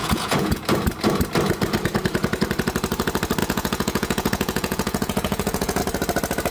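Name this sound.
small engine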